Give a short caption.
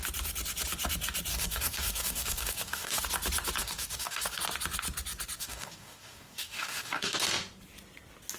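A colour pencil rubbed rapidly back and forth over thin paper laid on a textured tile, a continuous scratchy rasp with a couple of short pauses.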